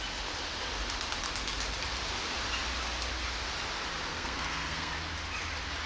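Steady rain falling on wet pavement, with a few faint clicks between a half and one and a half seconds in and a faint low tone for about a second past the middle.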